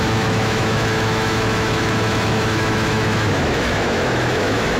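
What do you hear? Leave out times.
The 55cc gas engine of a 30% scale radio-control Yak 54 aerobatic plane running, picked up loud by an on-board camera's microphone. It holds a steady drone.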